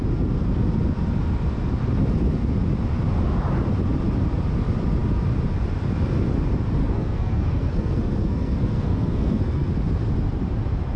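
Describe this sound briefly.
Car driving at road speed: a steady low rumble of tyre and wind noise.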